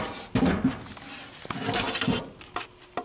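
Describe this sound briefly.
Knocks, clicks and scraping from a wooden stove-top cover being lifted and moved by hand, with handling noise.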